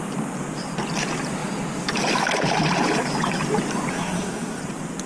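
A hooked river carp splashing at the water's surface: one short burst of splashing about two seconds in, lasting about a second, over faint steady water noise, with a few light ticks near the end.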